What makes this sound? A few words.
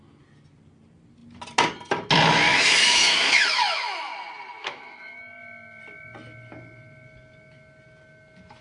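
miter saw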